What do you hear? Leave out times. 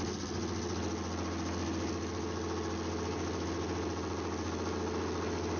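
Myford ML7 lathe running steadily with its chuck spinning, while a carbide turning tool takes light cuts off the hexagon end of a steel cam-lock spindle.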